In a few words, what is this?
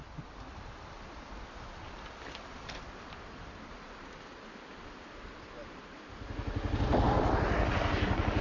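motorcycle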